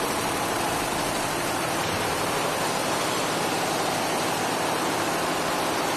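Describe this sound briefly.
Multi-head computerized embroidery machine running steadily, its needles stitching rapidly into fabric in a loud, even mechanical din.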